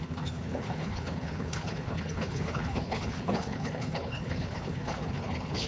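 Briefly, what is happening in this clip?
Tracked excavator fitted with a hydraulic breaker, its diesel engine running steadily as it crawls along, with frequent clanks and rattles from its steel tracks.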